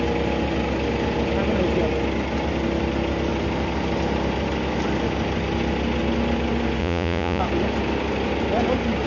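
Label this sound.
vehicle engine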